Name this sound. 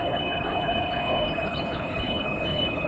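level crossing alarm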